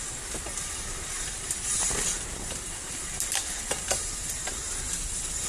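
Steady rumble of travel over a rutted, muddy dirt track, with a few sharp clicks or rattles. The loudest is a quick double click about three and a half seconds in.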